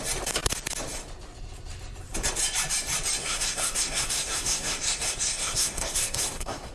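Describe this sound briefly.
Hacksaw cutting through a metal exhaust inlet pipe on an old mower muffler held in a vise, in steady back-and-forth rasping strokes.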